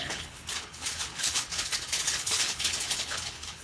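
Soft handling noises at a paper-craft table: a run of small rustles and light taps as cut cardstock pieces are picked up and laid down.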